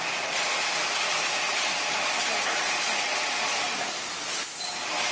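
Automated pot-handling machine running, its gantry arm lifting a row of potted plants and setting them down, a steady mechanical clatter with a short, high hiss just before four and a half seconds in.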